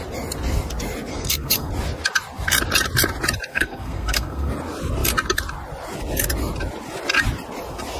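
Small metal clicks and scrapes from a hand tool driving in a bolt that holds a bike's battery tray to the frame. The clicks come irregularly in short clusters, starting about one and a half seconds in.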